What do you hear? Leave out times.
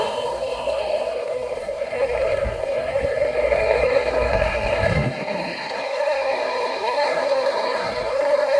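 Radio-controlled scale Volvo wheel loader running as it drives and works over crushed stone: a steady motor hum with whines that rise and fall as it manoeuvres, and a few short low thumps.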